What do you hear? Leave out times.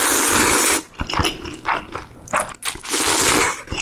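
Close-miked eating of Shin Ramyun with dumplings: steady wet chewing and biting.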